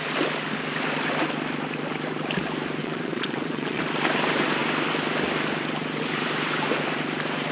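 Seashore ambience: waves washing and wind, over a steady low hum.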